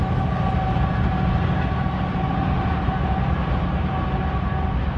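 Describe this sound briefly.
Freight train rolling past, its wheels clattering over the rails with a steady heavy rumble.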